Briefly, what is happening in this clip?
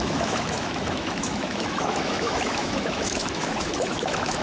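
River current rippling and flowing steadily, an even rush of moving water.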